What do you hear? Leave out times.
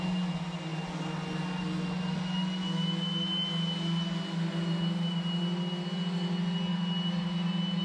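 Electric power sanders running steadily against a fiberglass catamaran hull, stripping black antifouling bottom paint. They give a loud, even hum with a thin high whine that wavers slightly.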